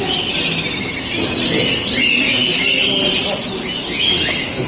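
Many caged canaries chirping and singing at once, short repeated high phrases overlapping, over a low murmur of people's voices.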